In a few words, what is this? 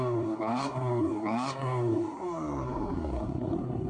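car exhaust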